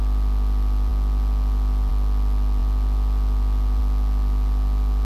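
Steady low electrical mains hum with a fainter buzz above it.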